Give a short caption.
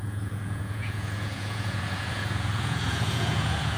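Road traffic: a steady low engine rumble with a vehicle passing.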